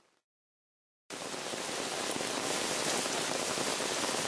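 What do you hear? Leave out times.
Rainwater runoff rushing down a wooded slope: a steady hiss of flowing water.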